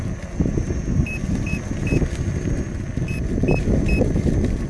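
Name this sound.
wind noise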